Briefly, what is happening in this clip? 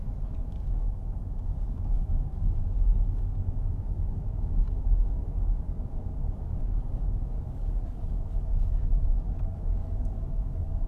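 Low, steady cabin rumble of a Mercedes-Benz S580 driving: road and drivetrain noise heard from inside the car.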